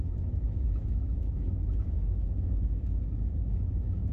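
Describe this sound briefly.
Jet airliner's engines at takeoff power during the takeoff roll, heard from inside the cabin as a loud, steady roar with a deep rumble.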